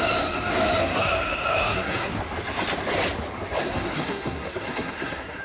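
Diesel-electric locomotive and passenger train passing directly over a microphone set between the rails: heavy rumble with the wheels clattering over the rail, and a high steady ringing that fades away about one and a half seconds in.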